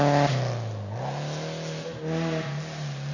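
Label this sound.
car engine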